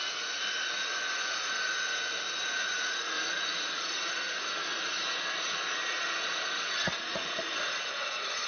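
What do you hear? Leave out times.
Electric circular saw cutting through an old wooden board.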